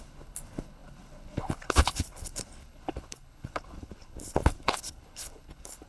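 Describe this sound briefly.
Cardboard smartphone box being handled and worked open by hand: scattered crackles, scrapes and light taps.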